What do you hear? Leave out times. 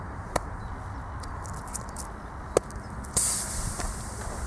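A metal spike punched into a swollen lithium-polymer RC battery pack: a few sharp clicks.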